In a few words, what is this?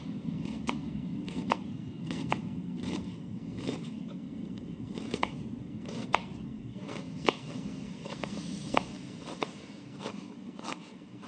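knife chopping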